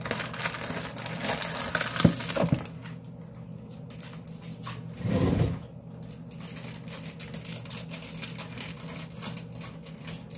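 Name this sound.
plastic bag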